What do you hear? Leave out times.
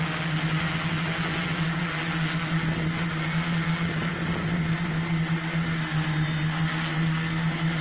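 Multirotor drone's motors and propellers running steadily in flight, heard from the camera on board: an even hum with higher overtones over a strong airy hiss.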